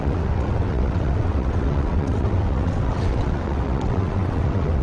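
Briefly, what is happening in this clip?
Steady outdoor street ambience: a low, even rumble of road traffic.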